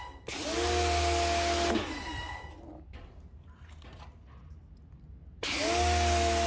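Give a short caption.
Electric pressure washer running, its motor humming under the hiss of the jet on algae-covered concrete.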